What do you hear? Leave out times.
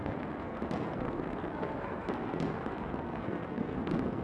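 New Year fireworks and firecrackers going off in many places across a city at once: a dense, unbroken crackle with frequent sharper bangs scattered through it.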